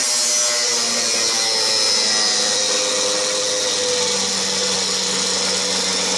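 Angle grinder running steadily with its disc grinding body filler (Bondo) and paint off the steel body of a VW bus: a continuous motor whine over a gritty grinding hiss.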